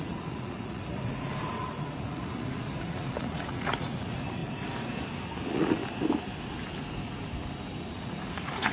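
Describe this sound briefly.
Cats squaring off in a fight.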